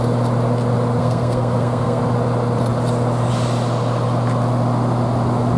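Chiltern Railways Class 168 diesel multiple unit idling, its underfloor diesel engines giving a steady, even-pitched hum.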